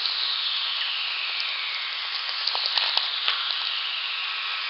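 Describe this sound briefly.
VLF natural-radio receiver audio of a whistler echo train.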